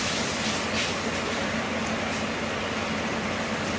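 Steady background hum and hiss with a constant low tone, unchanging throughout.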